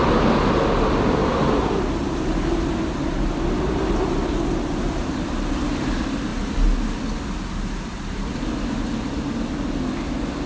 wind draft loop 1
An indoor recording of a strong wind/draft blowing through the window/door gaps, edited to loop seamlessly.
air, airflow, ambience, blow, current, door, draft, gap, gust, home, house, household, loop, nature, storm, strong, weather, wind, window